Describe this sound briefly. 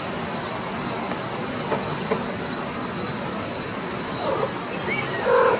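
Crickets chirping steadily in a rapid, regular pulse, with a thin high steady tone beneath.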